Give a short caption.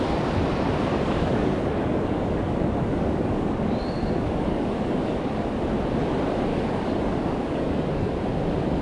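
Ocean surf washing steadily on the beach, with wind noise on the microphone.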